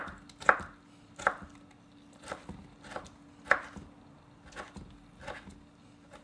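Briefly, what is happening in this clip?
A kitchen knife chopping preserved lemon rind on a wooden cutting board.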